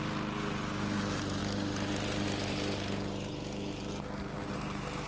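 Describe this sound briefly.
Walk-behind gas lawn mower engine running steadily while being pushed across grass.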